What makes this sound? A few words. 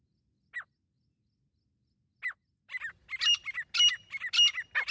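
francolin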